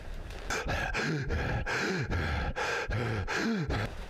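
A person breathing hard and fast with short grunts, about two to three breaths a second, while digging through snow by hand to reach a buried person.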